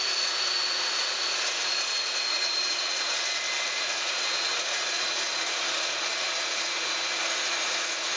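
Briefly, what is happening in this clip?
Evolution S355CPSL cold-cut metal chop saw, with an 80-tooth aluminium blade, cutting through 1-1/2-inch square aluminium bar: a loud, steady high whine over cutting noise.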